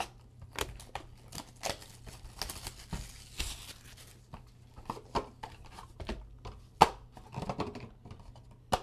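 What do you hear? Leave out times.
Cardboard trading-card hobby box being opened by hand.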